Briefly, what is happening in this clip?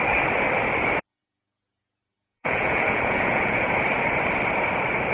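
Hissing static like an open radio channel, switching on and off abruptly.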